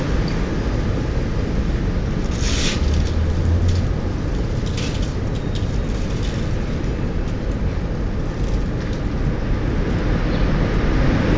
09:55 Berlin Bürknerstr., backyard window - Hinterhof / backyard ambience
Berlin, Germany